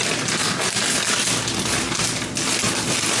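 Clear plastic bag holding coiled sample tubing crinkling as it is handled and opened, in an irregular run of crackles that is loudest near the end.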